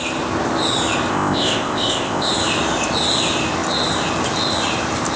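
A bird singing a series of short, down-slurred whistled notes, about two a second, over steady outdoor background noise.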